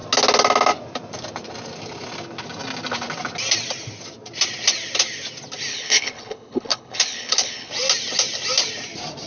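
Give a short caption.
Workshop handling noise as a thin bender board strip is fitted around the edge of a round plywood platform top.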